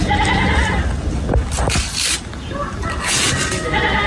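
A goat bleating, a wavering call near the start and another near the end, with two sharp snaps in between.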